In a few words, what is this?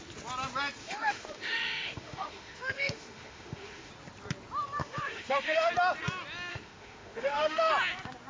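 shouting people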